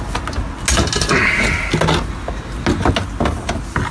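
Pliers snipping and clicking on the thin metal wire of a bird-feeder cage, a string of sharp clicks with the loudest about half a second in and a brief scrape of metal shortly after.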